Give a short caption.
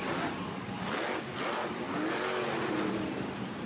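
Monster truck's supercharged V8 revving hard in repeated rising and falling bursts, with noisy clatter between them.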